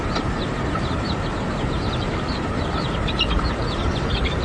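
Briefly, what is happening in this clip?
Young chickens' chicks peeping faintly in a brooder box.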